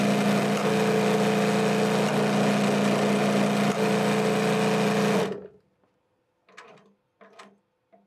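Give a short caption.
Consew 226 industrial walking-foot sewing machine test-stitching denim.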